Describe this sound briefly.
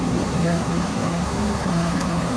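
Class 170 Turbostar diesel multiple unit pulling away from a platform, its underfloor MTU diesel engines revved up with a steady hum.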